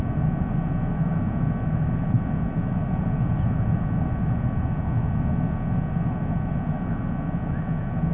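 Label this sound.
background noise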